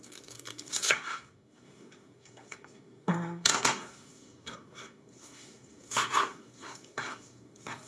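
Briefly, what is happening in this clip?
Kitchen knife chopping fresh cilantro on a cutting board: irregular runs of sharp chops, with pauses between the runs.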